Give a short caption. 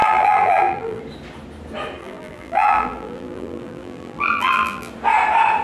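A dog barking in a string of short bouts.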